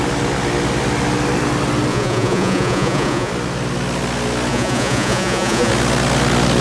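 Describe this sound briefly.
Viking aircraft engine and propeller running steadily at about 2,700 rpm on a ground run, heard from the open cockpit.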